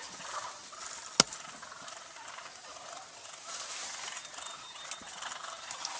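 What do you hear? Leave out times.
Wild turkey gobbling.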